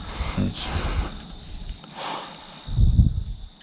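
A handful of dry hay rustling as it is handled and sniffed close up, with a couple of breathy puffs, over a steady high chirring of crickets.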